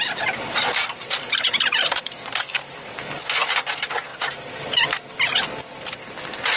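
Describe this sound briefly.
Loose car parts clinking and clattering as they are handled and lifted out of an empty engine bay, with scuffs and rustles between the knocks.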